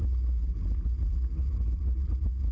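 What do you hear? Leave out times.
Wind buffeting the microphone of a camera on a moving bicycle: a loud, steady low rumble, with road noise underneath.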